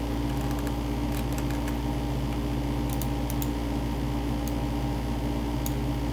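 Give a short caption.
Scattered clicks of a computer keyboard and mouse over a steady low electrical hum.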